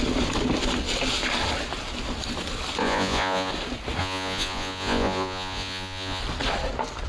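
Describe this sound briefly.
Mountain bike riding over a trail covered in dry fallen leaves: tyres rolling and crunching through the leaves with rushing noise and scattered clicks and rattles from the bike.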